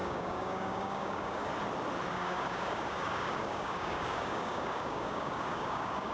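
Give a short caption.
Wind rushing over the microphone at road speed on a Triumph Daytona 675, with the bike's inline three-cylinder engine running faintly underneath.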